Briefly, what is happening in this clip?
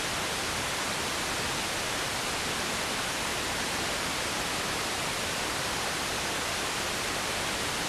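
Steady, even static hiss at a constant level, with no other sound in it.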